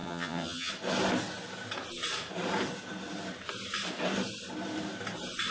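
Sewer inspection camera's push cable being pulled back out of the pipe: a continuous rubbing, scraping noise of the cable sliding and rattling, with a few faint knocks.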